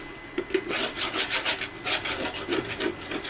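A spatula scraping and stirring sliced bitter gourd in a frying pan, in quick repeated strokes of about four a second from about half a second in.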